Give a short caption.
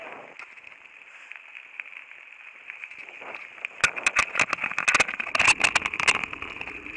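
Mountain bike rolling fast over a gravel road: tyre and wind noise on the camera microphone, with the bike and camera mount rattling over bumps.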